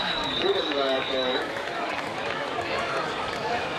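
Spectators' voices chattering and calling out, with a referee's whistle blowing one steady high note for about a second and a half at the start, signalling the end of the play.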